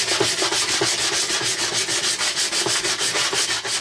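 Sandpaper sanding the edge of a 3D-printed plastic part in quick back-and-forth strokes, about eight a second, trimming a first layer that spread out too wide on the build plate.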